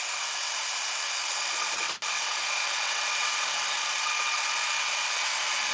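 Karcher Follow Me 1800 PSI electric pressure washer running while its spray and a garden hose pour water into two tall clear columns: a steady rushing hiss of water with a faint steady whine. The sound cuts out for an instant a little over two seconds in.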